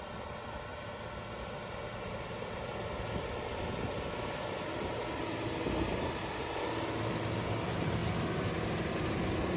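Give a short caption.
Case IH 580 Quadtrac tracked tractor's diesel engine running steadily under load as it pulls a tillage implement through corn stubble.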